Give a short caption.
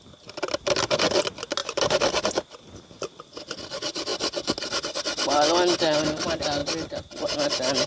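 Coconut flesh being grated by hand on a metal box grater.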